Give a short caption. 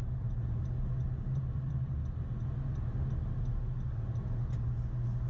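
Steady low rumble of a car's engine and tyres at highway cruising speed, heard from inside the cabin.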